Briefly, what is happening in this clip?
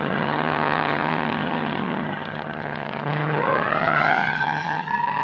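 Stock car engines running at racing speed.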